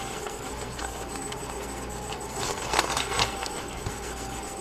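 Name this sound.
plastic bag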